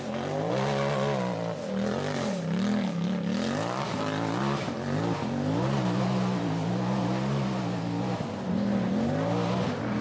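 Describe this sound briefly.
Off-road race buggy's engine revving hard under load on a rocky hill climb, its pitch rising and falling again and again.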